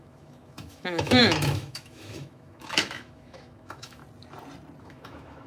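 A ladle stirring okra soup in a pot, with light clicks and a scrape of the utensil against the pot. About a second in, a short voiced sound from a person, falling in pitch, is the loudest thing.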